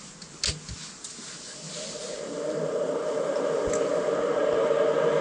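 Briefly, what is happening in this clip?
Bench power supply being adjusted by hand: a few small clicks and knocks from its knobs and test leads.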